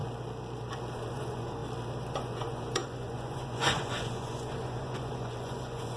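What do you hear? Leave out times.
A few light clicks and taps of a plastic spatula against a nonstick frying pan as it works under a cooking crepe.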